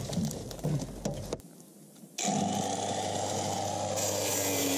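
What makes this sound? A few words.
angle grinder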